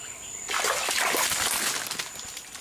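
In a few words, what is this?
fish splash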